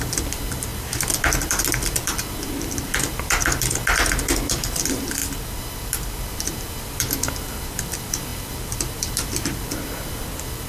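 Typing on a computer keyboard: faint, irregular keystrokes, with a few louder flurries about one and four seconds in.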